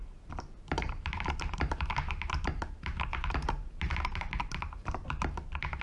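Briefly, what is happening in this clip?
Fast, continuous typing on a KBD67 Lite R3 custom 65% mechanical keyboard: a dense run of key clacks, broken by a few short pauses.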